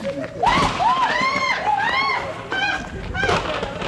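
Several women's high-pitched shrieks and squeals, rising and falling, over a steady hiss of noise.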